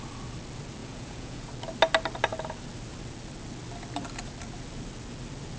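A quick run of four or five hard clinks with a short ring, as lab containers are knocked or set down, about two seconds in. A fainter few follow about four seconds in, over a steady low hum.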